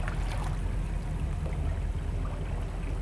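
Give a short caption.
Deck boat's engine running at low idle speed, a steady low rumble that fades slightly as the boat pulls away, with light water sounds.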